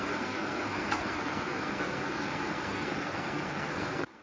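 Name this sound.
room noise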